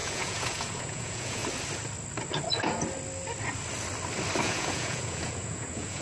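A motor scooter being moved through tall grass: stems swishing against it, with a sharp clack from the scooter about two and a half seconds in and a smaller knock about four and a half seconds in.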